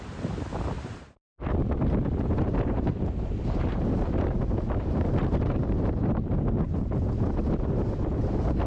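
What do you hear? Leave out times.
Strong, gusty storm wind buffeting the microphone.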